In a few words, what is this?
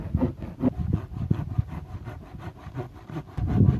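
hand saw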